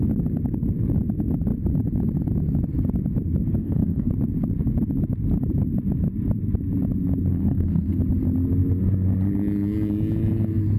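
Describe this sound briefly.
Open-wheel race car's engine running hard at speed, heard loud from the car itself.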